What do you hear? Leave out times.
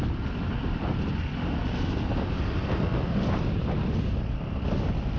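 Dirt bike engine running under way, with wind rumble on the microphone.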